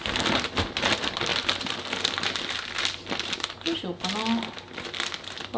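A clear plastic bag full of soybeans being lifted and handled, its plastic crinkling continuously with many sharp crackles.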